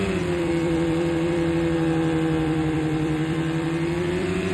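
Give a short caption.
Outboard motor running at speed on a jon boat in shallow water, its propeller surfacing, the blades breaking the surface and throwing spray, with a hiss of water under the engine note.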